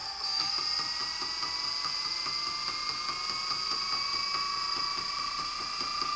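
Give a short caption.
The walking cube robot's electric motor running steadily on a bench power supply: a steady high whine, fast even ticking from the mechanism, and a few tones that rise slowly in pitch.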